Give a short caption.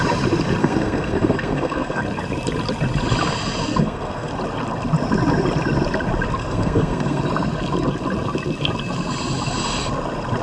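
Scuba regulator breathing heard underwater.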